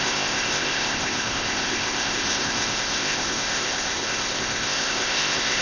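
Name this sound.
steam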